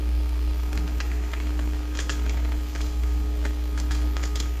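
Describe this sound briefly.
Steady electrical mains hum, the loudest sound throughout. Computer keyboard keystrokes are heard over it in short runs as code is typed.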